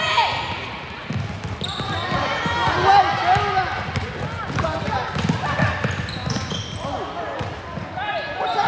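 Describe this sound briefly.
Voices shouting and calling across a large echoing gym during a basketball game, with a basketball bouncing on a hardwood court and sneaker-floor knocks.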